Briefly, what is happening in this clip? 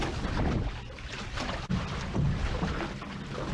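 Viper F16 sailing catamaran under way: wind buffeting the onboard microphone and water washing past the hulls. There are a few sharp knocks from the boat.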